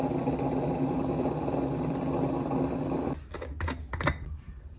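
Buydeem instant hot water dispenser running steadily as it fills a glass bottle, cutting off suddenly a little over three seconds in. A few light clicks and knocks follow as the plastic lid is handled onto the bottle.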